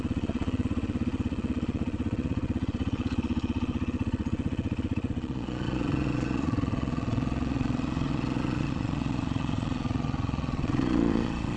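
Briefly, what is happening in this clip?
Dirt bike engine running under way.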